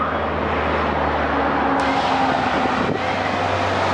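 Motor vehicles driving past along the road: a steady engine hum, with one vehicle passing close about three seconds in, its pitch dropping as it goes by.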